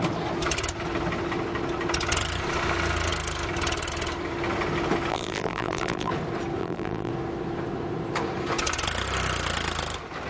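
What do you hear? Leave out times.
Diesel engine of a JCB backhoe loader running as it digs and loads.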